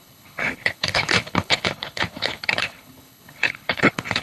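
Hot Wheels die-cast toy cars clicking and clattering against each other and a clear plastic storage case as they are handled. A quick, irregular run of sharp clicks starts about half a second in.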